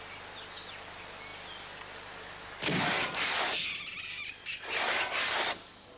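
Forest ambience with faint bird chirps. About two and a half seconds in, a long hand saw starts rasping through a log in slow, regular strokes, about one every two seconds.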